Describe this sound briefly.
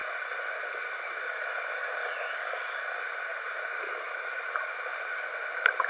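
Underwater sound picked up by a camera in open sea: a steady hum and hiss, scattered clicks, and faint short high whistles that rise and fall.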